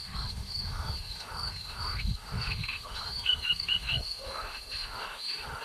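Frogs croaking in chorus, calls repeating about twice a second, with a faster high-pitched trill repeating above them and a few short high chirps around the middle. A loud low rumble runs underneath and eases in the last second or so.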